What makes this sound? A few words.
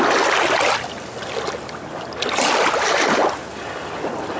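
waves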